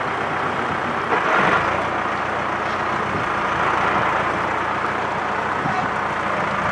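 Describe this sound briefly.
Wooden motor cruiser's inboard engine running steadily while her propeller churns the water at the stern.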